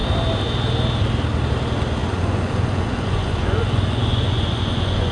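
Steady low hum of an idling engine, with faint distant voices and a high thin tone that comes and goes.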